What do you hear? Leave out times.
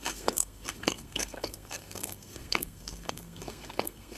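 A person chewing a mouthful of homemade sushi-style roll (lavash, nori, red fish, cream cheese, cucumber) with the mouth closed, close to the microphone.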